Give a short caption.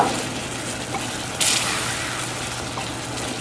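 Strawberry jam mixture of strawberries, butter, sugar and orange juice simmering and sizzling on low heat in a stainless steel saucepan as it cooks down. There is a steady bubbling hiss.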